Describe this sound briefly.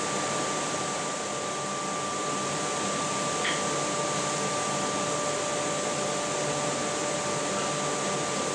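A forge's air blower runs with a steady hum and hiss.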